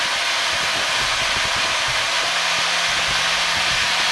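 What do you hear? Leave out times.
Small electric motor spinning a 3D-printed propeller in reverse near full speed: a steady rush of air with a faint low hum under it, growing slightly louder as the throttle is stepped up.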